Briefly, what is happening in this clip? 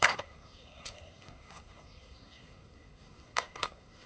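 Small plastic toy kitchen pieces clicking and clattering against each other as a hand picks through and moves them, with sharp knocks and short scraping rustles at irregular intervals.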